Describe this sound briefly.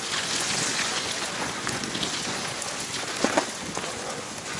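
Heavy rain pouring down and pattering on the microphone, mixed with the hiss of wheels rolling through water on a flooded road. A few sharp knocks cut through it.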